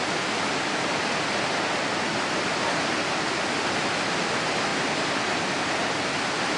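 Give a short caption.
Loud, steady, unbroken rush of Niagara Falls, masses of water plunging over the brink into the gorge.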